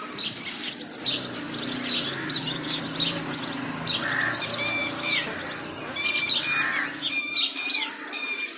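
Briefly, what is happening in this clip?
Small birds chirping over and over, with chickens clucking now and then.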